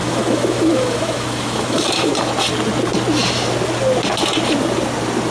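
Pigeons cooing on a television's soundtrack, heard through the TV speaker, with two short bursts of clattering about two seconds and four seconds in.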